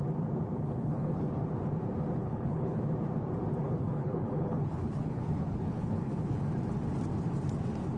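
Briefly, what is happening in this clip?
Airbus A350 passenger cabin noise in cruise flight: a steady, loud rumble and rush of engines and airflow.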